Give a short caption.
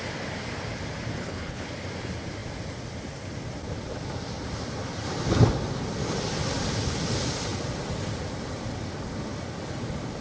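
Sea waves surging and breaking against rocks and concrete tetrapod breakwater blocks, a steady wash of surf.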